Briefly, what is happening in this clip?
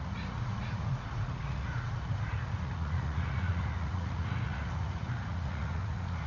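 Crows cawing now and then over a steady low rumble.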